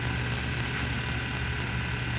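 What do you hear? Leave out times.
Steady hiss with a constant low hum and faint steady whining tones, unchanging throughout: the background noise of the film transfer's soundtrack, with no sound from the scene itself.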